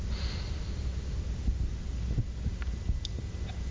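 Low, steady rumble of room noise. About half a second in there is a short breath through the nose as a man brings his hands to his face, and a few faint ticks come near the end.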